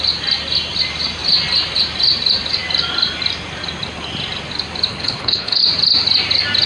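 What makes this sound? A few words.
cricket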